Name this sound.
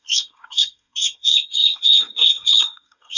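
duckling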